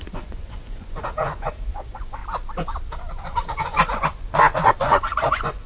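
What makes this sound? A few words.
goose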